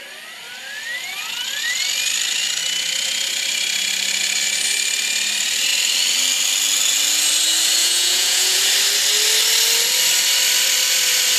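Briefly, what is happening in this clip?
Align T-Rex 500 electric RC helicopter's motor and rotor head spooling up.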